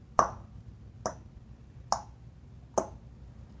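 A man clicking his tongue in a steady rhythm, five sharp clicks a little under a second apart, imitating the tick-tock of a swinging grandfather-clock pendulum.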